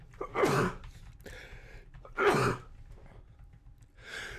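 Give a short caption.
A person coughing over and over.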